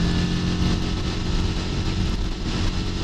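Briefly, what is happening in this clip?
A 1996 Yamaha SRV250 Renaissa's air-cooled 250 cc V-twin running steadily at riding speed on a circuit, with a constant rush of wind noise over it.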